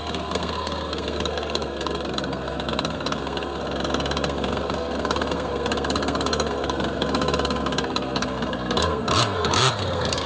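The gas two-stroke engine of a Losi DBXL 2.0 1/5-scale RC buggy runs steadily, its pitch wavering a little as the buggy drives. Near the end it revs hard in a few quick, louder bursts, the pitch swooping up and down.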